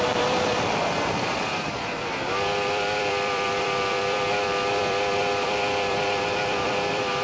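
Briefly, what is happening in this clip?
Formula 1 tunnel-hull racing powerboat's outboard engine running at speed, a steady high whine.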